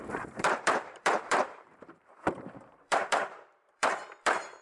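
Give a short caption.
Rapid pistol fire, mostly in quick pairs, with steel targets ringing briefly after some hits.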